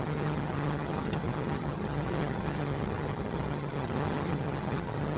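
Steady road and wind noise inside a moving vehicle's cabin at highway speed.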